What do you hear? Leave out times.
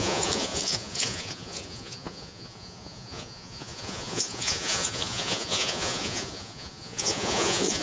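Footsteps crunching and rustling through dry leaf litter and forest undergrowth, in irregular bursts with quieter stretches between.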